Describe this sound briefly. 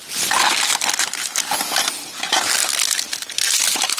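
Black fabric bag rustling and crinkling in irregular bursts as it is handled and rummaged through.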